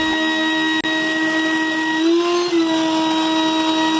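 Vacuum cleaner running with a steady whine, its pitch rising slightly for about half a second a little past the middle before settling back.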